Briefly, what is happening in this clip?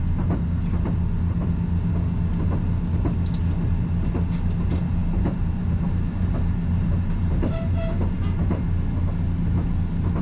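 Metre-gauge diesel railcar under way, heard from the cab: a steady engine drone with scattered clicks from the wheels over the rails.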